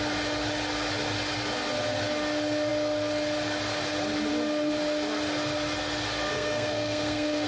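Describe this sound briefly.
Wood-carving CNC router running, its spindle motor giving a steady, unchanging hum over an even rushing noise.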